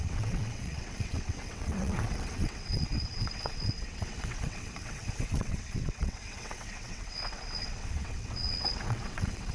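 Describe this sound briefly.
Mountain bike riding on a dirt singletrack: an uneven low rumble of wind and knobby tyres on the trail, with scattered knocks and rattles from the bike over bumps and a few brief high squeaks.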